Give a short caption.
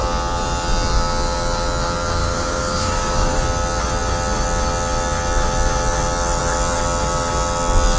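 Electric hair clipper fitted with a number 1 guard, running with a faint, steady buzz as it cuts a marking line into short hair.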